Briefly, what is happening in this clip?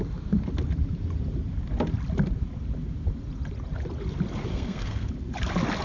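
Kayak paddle strokes in lake water from a standing paddler.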